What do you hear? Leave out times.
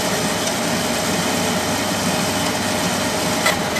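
Benchtop bandsaw running and crosscutting a wooden dowel into short bench-dog lengths, with louder stretches where the blade goes through the wood.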